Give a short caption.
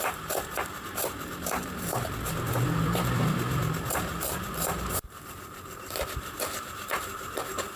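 Kitchen knife slicing shallots, garlic and chillies on a plastic cutting board.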